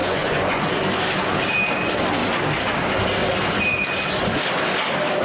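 Automatic dona pattal (paper bowl) making machine running, a steady mechanical clatter with a short high squeak about every two seconds.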